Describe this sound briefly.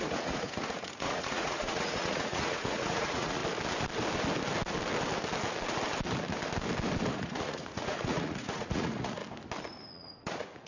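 Ground-launched firework going off in a dense, continuous stream of rapid cracks and bangs.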